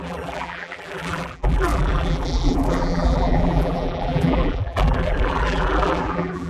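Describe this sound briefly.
Fighter jet engines roaring during low-level flight, with a heavy rumble and rushing air.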